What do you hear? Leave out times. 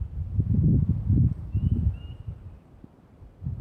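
Spring peepers calling: a scattered chorus of short, rising peeps from several frogs.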